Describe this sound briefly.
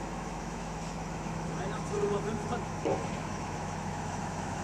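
Small DR class 102 diesel shunting locomotive running as it pushes a coupled electric locomotive, its engine drone growing steadily louder as it draws near.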